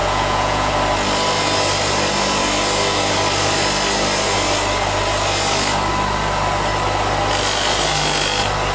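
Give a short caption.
Large electric polishing motor spinning a buffing wheel while an aluminium motorcycle footrest bracket, its anodizing stripped, is pressed against the wheel and polished.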